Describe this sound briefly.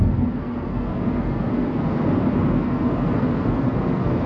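Car driving at road speed, heard from inside the cabin: steady tyre and road noise with a low hum. It is louder.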